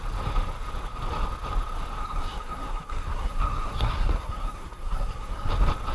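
Wind buffeting the microphone: a gusty low rumble that swells and drops, with a thin steady high hum underneath.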